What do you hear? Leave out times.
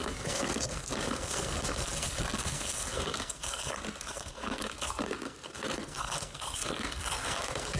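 Hard clear ice being bitten and chewed close to the mouth.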